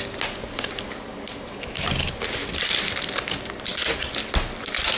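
Plastic wrapping crinkling and cardboard packaging rustling as a parcel is cut and opened by hand, in a string of irregular crackles and small knocks.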